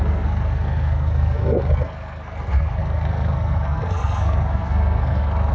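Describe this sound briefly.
Farm tractor engine running under way, a steady low drone that dips in level several times. Occasional short clanks and knocks come from the tractor and its front loader as it rolls over the field.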